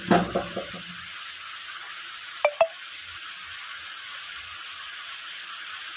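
Bitter gourd, onions and tomatoes sizzling steadily in hot oil in a pan as they are stirred with a perforated steel spoon. A dull knock comes just after the start, and the spoon clicks sharply against the pan twice about three seconds in.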